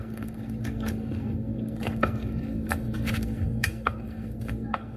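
Wooden pestle pounding fried plantain slices in a wooden mortar (pilon), a run of irregular knocks about two a second as the plantain is mashed for mofongo. A faint steady hum lies underneath.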